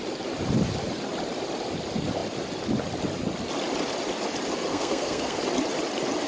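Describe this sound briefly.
Shallow river rushing and splashing over rocks, a steady noise throughout.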